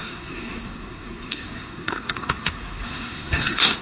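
A few light, sharp clicks and taps from close hand work on a small circuit board, scattered over a quiet background, with the loudest click near the end.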